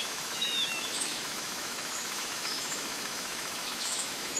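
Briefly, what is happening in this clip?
A songbird calling.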